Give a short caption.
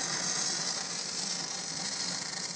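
MIG welding arc crackling and hissing steadily as a bead is laid.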